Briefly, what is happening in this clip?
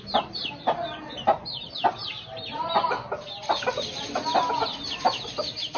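Chicks peeping over and over in short, high chirps that each slide down in pitch.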